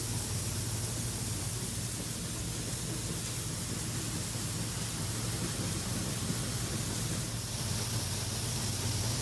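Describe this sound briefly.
Case IH 2366 combine harvester running steadily.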